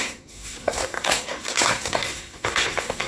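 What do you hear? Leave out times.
Paper envelope being handled and unfolded by hand.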